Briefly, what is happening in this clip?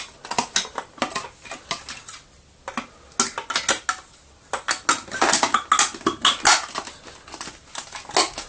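Plastic parts of a Gtech AirRam cordless vacuum clicking and knocking as they are handled and pressed together, in irregular clatters.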